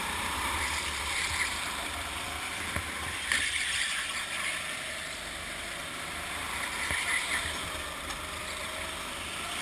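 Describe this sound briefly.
Go-kart driving hard around a track, its motor note rising and falling with speed through the corners, over a steady wind rumble on the microphone.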